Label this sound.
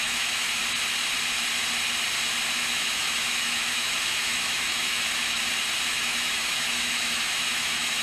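airplane engine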